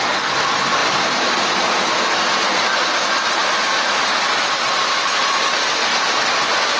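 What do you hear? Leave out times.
Ace Trains O gauge tinplate model locomotive and coaches running on tinplate track: a steady whirring rattle of motor and wheels that holds at an even level throughout.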